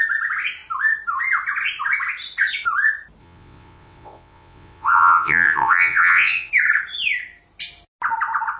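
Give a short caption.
White-rumped shama (murai batu, Pasaman type) singing.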